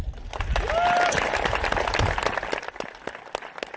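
Audience applauding, dense clapping that starts about half a second in and thins to scattered claps near the end. About a second in, one voice in the crowd gives a brief rising call.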